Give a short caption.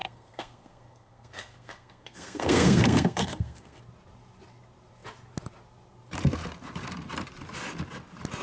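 Carded Hot Wheels cars in plastic blister packs and their cardboard case being handled.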